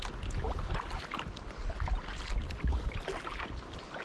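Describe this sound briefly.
Kayak paddling on open water: irregular small splashes and drips from the paddle blades and water against the hull, with wind buffeting the microphone.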